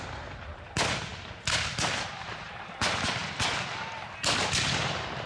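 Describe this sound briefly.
Black-powder musket fire from a Civil War re-enactment battle, loaded with blanks: irregular shots, sometimes two or three close together, each trailing off in echo.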